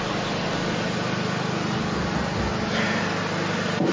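Steady low mechanical hum with a faint even background hiss, and a single short knock about four seconds in.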